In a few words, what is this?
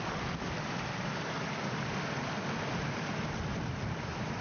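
rushing water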